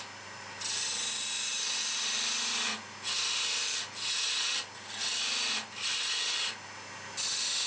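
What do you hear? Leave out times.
A turning gouge cutting into a wooden blank spinning on a wood lathe, shaving it thinner: a steady cutting noise over the low hum of the lathe, broken by short gaps as the tool lifts off the wood.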